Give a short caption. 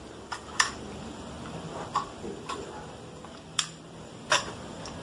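Irregular sharp plastic clicks and light knocks from an Eachine EX4 folding drone being handled, its arms swung open and snapping into place; about eight clicks spread out.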